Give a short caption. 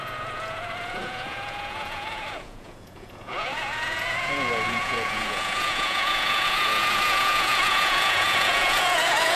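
Traxxas TRX-4 Defender RC crawler's electric motor and gearbox whining as it drives.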